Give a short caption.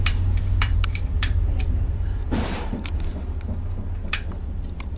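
Long-nosed butane utility lighter clicking as its igniter is pressed again and again.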